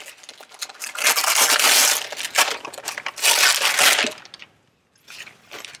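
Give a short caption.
Gift wrapping paper being torn and crumpled as a present is unwrapped.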